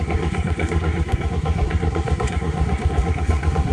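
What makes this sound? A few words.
engine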